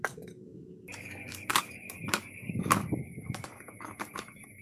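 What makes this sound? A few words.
spray paint can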